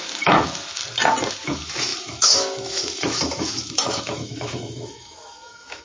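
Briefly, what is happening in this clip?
A metal ladle stirring freshly popped popcorn in an iron kadhai, scraping and clinking against the pan.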